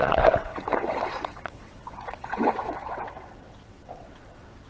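Water splashing and sloshing in irregular bursts, strongest in the first second and a half, again briefly about two and a half seconds in, then dying down: a hooked tench thrashing at the surface as it is played in, fighting hard.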